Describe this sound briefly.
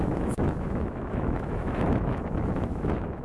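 Jetboat with a Berkeley jet pump running at speed close by.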